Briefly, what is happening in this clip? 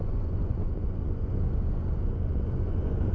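Harley-Davidson motorcycle being ridden: a loud, steady mix of engine and wind noise.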